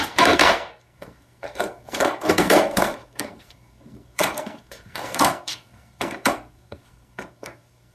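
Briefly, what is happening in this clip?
Skateboard attempts on concrete.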